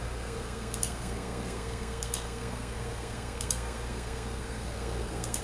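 Four faint clicks from a computer mouse and keyboard, spaced a second or more apart, each a quick double tick, over a low steady hum.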